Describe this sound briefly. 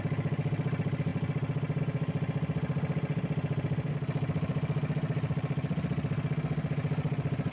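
Small engine of a motorized outrigger fishing boat running steadily at close range, a loud even rapid beat with no change in speed.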